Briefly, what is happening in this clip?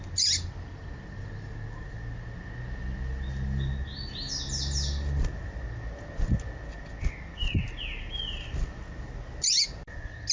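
Female yellow-bellied seedeater (papa-capim) calling: a few sharp high single notes and several quick clusters of thin chirps, with wing flutters and hops on the cage perch. A faint steady high tone runs underneath.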